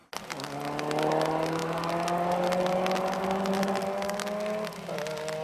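Mitsubishi Lancer Evolution's turbocharged four-cylinder engine under hard acceleration, starting abruptly. Its pitch climbs steadily, drops briefly about four and a half seconds in at an upshift, then climbs again.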